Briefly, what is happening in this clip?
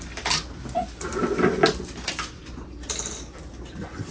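A dog whining softly, with scattered small clicks and taps.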